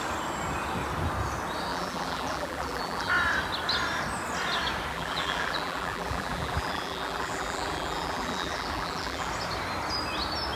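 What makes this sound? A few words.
birds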